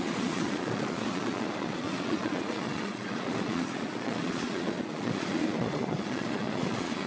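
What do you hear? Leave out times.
Florida East Coast Railway freight train of tank cars rolling past at a grade crossing: a steady loud rumble of steel wheels on rail with a repeated clickety-clack as the wheelsets cross the rail joints.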